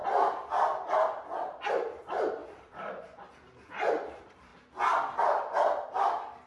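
American Bully dog barking in quick runs of short barks, about three a second, with pauses between the runs.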